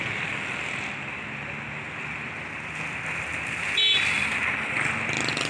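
Steady outdoor traffic and yard noise, with a short, high-pitched vehicle horn toot about three and a half seconds in.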